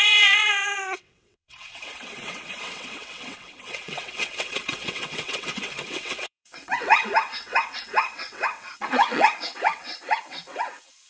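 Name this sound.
animals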